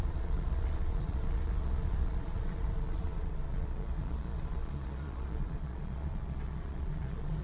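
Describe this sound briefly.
Scania N230UD double-decker bus's five-cylinder diesel engine running steadily.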